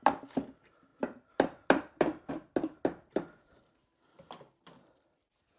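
Repeated taps on a BMW K100's stuck gearbox housing to work it loose from the engine: about a dozen sharp knocks, roughly three a second, then a few softer ones near the end.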